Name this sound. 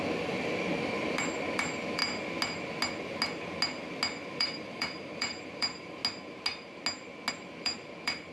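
forging hammer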